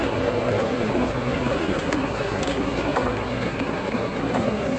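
A motor vehicle's engine running steadily with a low hum, under general street noise and a few faint clicks.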